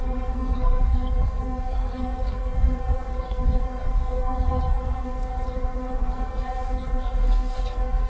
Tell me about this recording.
(Winter, Birds, Pipes, binaurals)